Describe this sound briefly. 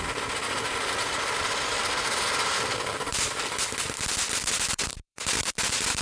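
Ground-level consumer fireworks going off.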